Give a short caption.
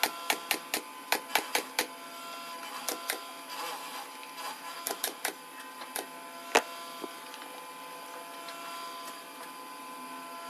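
Steady machine hum with several fixed tones throughout.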